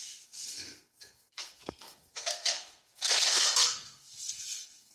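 Chopped radish pods (mongray) being crushed in a stone mortar: a run of rough crushing and scraping strokes, the loudest a little past halfway, with a sharp knock about two seconds in.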